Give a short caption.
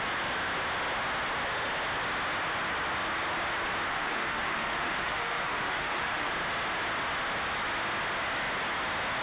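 An OS 49-PI single-rotor Wankel glow engine in a radio-controlled P-51 model runs continuously in flight, heard from an onboard camera together with rushing air. The sound is a loud, dense noise, near full level throughout, with a faint engine pitch that shifts a little as the plane manoeuvres.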